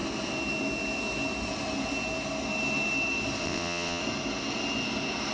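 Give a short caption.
A loud, dense mechanical-sounding drone that cuts in suddenly and slowly builds.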